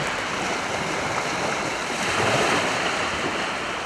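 Small waves breaking and washing onto a shingle beach, a steady rush of surf that swells slightly about halfway through, with wind on the microphone.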